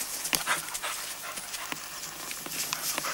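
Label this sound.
sheep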